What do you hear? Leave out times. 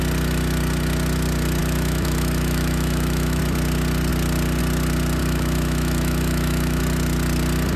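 Small gasoline engine on a portable water transfer pump running slowly with an uneven firing beat.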